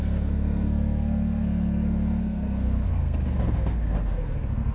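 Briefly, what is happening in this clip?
Polaris Sportsman 850 ATV's parallel-twin engine revving up and pulling steadily under load as it pushes a snow plow.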